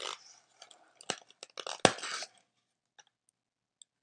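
Packaging crackling and crunching as an item is pulled out of its styrofoam-packed box, with two sharp snaps, one just over a second in and a louder one about two seconds in.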